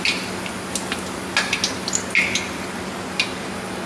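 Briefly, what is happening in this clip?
Hot oil in a deep skillet frying coated chicken wings.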